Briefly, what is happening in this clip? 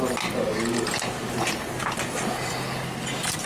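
Irregular light metal clicks and clinks of internal parts being handled and worked loose inside the opened housing of a Makita SDS-Max demolition hammer.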